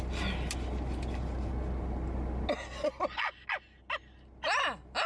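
Steady rumble and hiss of a car's cabin noise that cuts off suddenly about halfway through, followed by a woman laughing in a string of short, wheezy bursts.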